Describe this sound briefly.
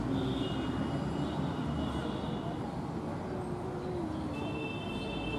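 Steady city road traffic noise.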